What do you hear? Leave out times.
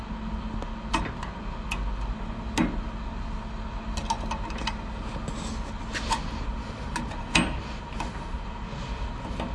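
Steel screwdrivers clicking and scraping against a car thermostat and its housing as the thermostat's spring is pressed down to seat it, over a steady low hum.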